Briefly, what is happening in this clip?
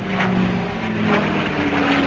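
P-51D Mustang's Packard Merlin V-12 piston engine running in flight overhead during aerobatics.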